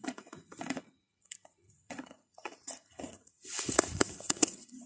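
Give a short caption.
Small plastic Littlest Pet Shop figurines being handled and set down on a plastic playset: scattered light taps and clicks.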